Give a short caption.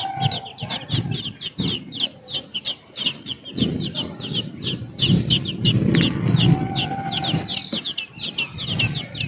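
Thrush nestlings begging at the nest.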